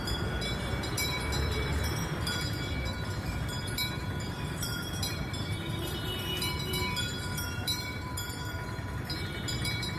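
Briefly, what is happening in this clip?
Steady street din of traffic and people, with brief sharp clinks now and then.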